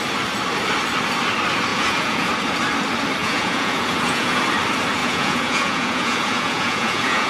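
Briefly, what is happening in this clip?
Container freight train's wagons rolling past at steady speed: a continuous noise of steel wheels on rail.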